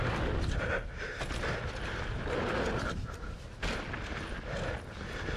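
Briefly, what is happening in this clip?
Mountain bike descending a groomed dirt bike-park trail: a steady rushing rumble of wind and tyres, with frequent knocks and rattles from the bike over bumps.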